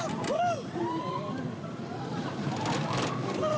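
Roller coaster riders shouting and screaming over the steady rumble of the moving coaster train.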